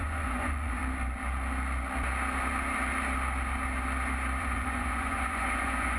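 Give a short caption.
Jet boat engine running at speed, with the rush of water spray and wake.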